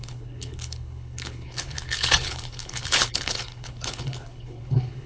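A trading-card pack's plastic wrapper being torn open and crinkled by hand: irregular crackling rustles, starting about one and a half seconds in.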